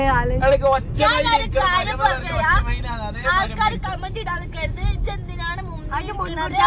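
People talking over a steady low rumble of a vehicle on the move.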